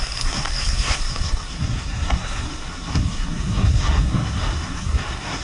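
Mountain bike rolling fast down dirt singletrack: wind rumbling on the camera microphone, tyres crunching over dirt and stones, and scattered clicks and rattles from the bike over bumps.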